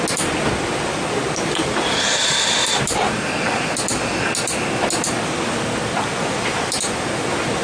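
Computer mouse buttons clicking, a series of short sharp clicks at irregular intervals, with a brief scratchy rustle about two and a half seconds in.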